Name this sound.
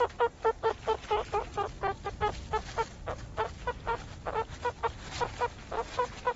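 meerkat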